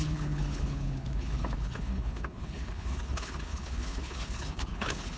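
A paper take-out bag rustling and crinkling, with a louder crinkle near the end, over a steady low rumble. A low hum slides slowly downward and fades out about a second in.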